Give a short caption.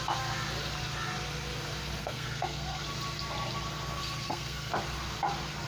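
Appalams (papads) frying in hot oil in a kadai: a steady sizzle, with a scattering of sharp clicks and taps as the slotted spatula turns them and knocks the pan.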